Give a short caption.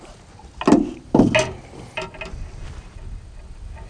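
Knocks and bumps in a small fishing boat.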